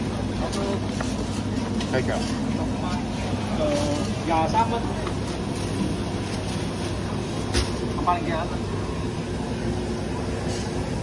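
Busy street-market ambience: a steady low rumble of machinery or traffic under scattered background voices.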